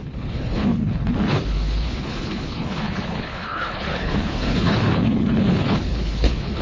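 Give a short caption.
Airflow of a paraglider in flight buffeting the camera microphone.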